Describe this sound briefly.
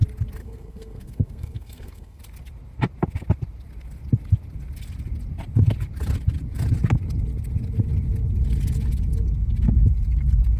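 Hands tearing off and rounding pieces of bread dough on a silicone pastry mat: irregular soft thuds and sharp little taps and clicks.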